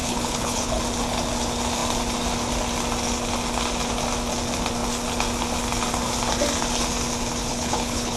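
Potato cakes sizzling steadily as they fry in a nonstick pan, over a steady low hum.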